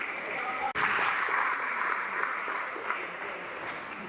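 Audience applauding in a hall, dying away near the end, with a momentary break in the sound about a second in.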